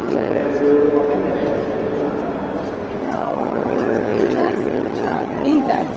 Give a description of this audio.
Stop for three days in Budapest. The hungarian language has its very own sound and intonation, none of the known. And it resounds best in the announcement speakers of a train station.